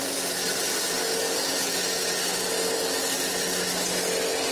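HELI 9FC-21 self-priming grain grinder running steadily: a motor hum under an even rushing hiss as the machine sucks maize kernels up its feed pipe and mills them into flour.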